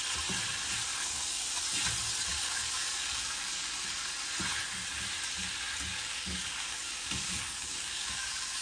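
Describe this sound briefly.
Chicken wings sizzling as they sauté in a ceramic-coated frying pan, while a spatula stirs them and knocks against the pan at irregular moments.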